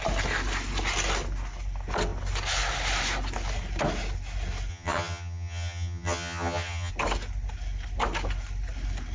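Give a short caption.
Pages of a hardcover book being turned by hand: paper rustling and sliding, with sharp flaps and taps as pages fall.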